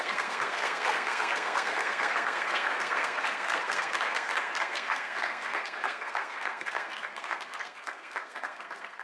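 Audience applauding. The clapping starts all at once, holds steady, then dies down over the last few seconds.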